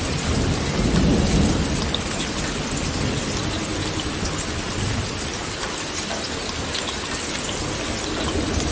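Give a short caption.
Steady rain hissing throughout.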